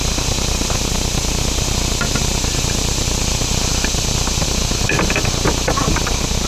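Steady low hiss with a few scattered small clicks and taps: one alone, then a quick cluster, and the sharpest one near the end.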